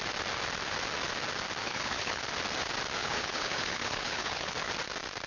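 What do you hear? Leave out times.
Six ground firework fountains burning together.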